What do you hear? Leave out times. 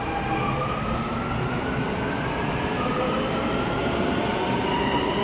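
Electric metro train pulling out of the station.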